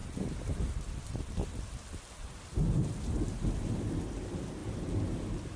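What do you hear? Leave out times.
Heavy rain pouring down with a steady hiss through a thunderstorm.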